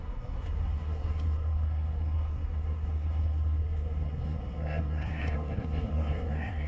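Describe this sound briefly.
Motorcycle engine idling with a steady low rumble.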